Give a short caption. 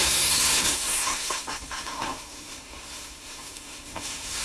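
Plastic shopping bags rustling and crinkling as items are handled and dug through, with small knocks and short mumbled bits of voice between.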